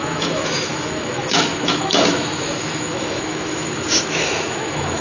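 A few sharp knocks and clatters of a spatula against a flat frying pan as a toasted bread slice is lifted off it. A steady high-pitched trill runs throughout.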